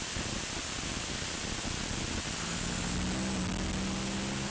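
Cockpit of a twin-turbo Pro Mod Mustang drag car rolling at low speed: the engine runs at a low, steady pitch under a loud, even rush of wind and road noise.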